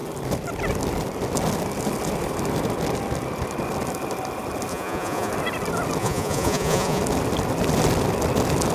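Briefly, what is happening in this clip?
Steady rushing wind and road noise on the microphone of a moving bicycle.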